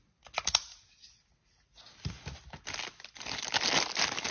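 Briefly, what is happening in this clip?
Thin clear plastic bags crinkling and rustling as toy parts are handled inside them and pulled out, with a few brief pauses.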